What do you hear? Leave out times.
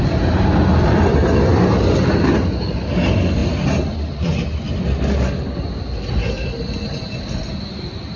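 Bombardier Flexity Berlin tram passing close by.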